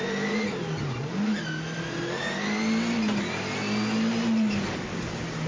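A rallycross car's engine heard from inside the cockpit while racing. The revs rise and fall several times as the driver accelerates, changes gear and lifts, and a high whine climbs along with the engine on the longer pulls.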